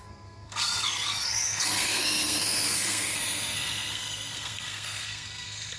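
Two radio-controlled drag cars launching off the line and running away down the strip: a sudden motor whine about half a second in that dips and climbs, a second rising whine just after, then a slow fade as they pull away.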